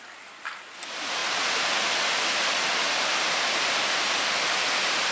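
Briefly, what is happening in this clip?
A rainforest waterfall cascading over boulders.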